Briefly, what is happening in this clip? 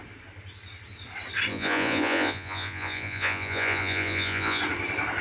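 Metal kitchen vessels and a plastic bucket being handled.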